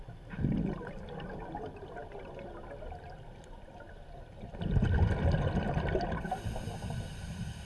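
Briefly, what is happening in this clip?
Scuba diver's regulator exhaust.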